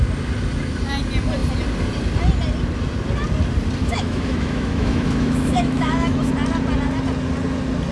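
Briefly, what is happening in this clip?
A steady low rumble with a faint held hum, under faint quiet voices now and then.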